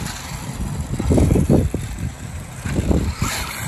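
Traxxas Rustler electric RC truck driving across asphalt, its motor and tyres heard in uneven surges.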